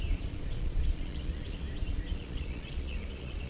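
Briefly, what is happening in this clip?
Outdoor ambience: a low, uneven rumble of wind on the microphone.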